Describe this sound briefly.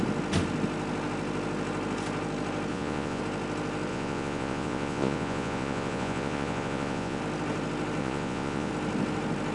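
Electric Wood-Mizer LT70 sawmill and its diesel generator running steadily: an even mechanical hum with several fixed tones.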